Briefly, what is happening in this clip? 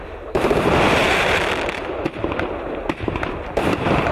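Gemstone Ruby 88-shot firework cake firing: a rapid, dense run of shots and bursts.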